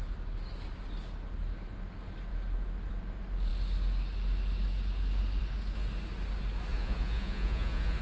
仙洞里, Zhongshan District, Keelung City - by the road
Traffic Sound, by the road, Vendors broadcast audio, Container transport zone
Keelung City, Taiwan, 2 August 2016